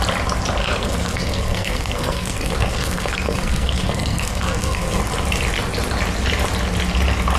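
Chicken pieces on potato slices deep-frying in hot oil in a kadai: a steady sizzle with constant light crackling.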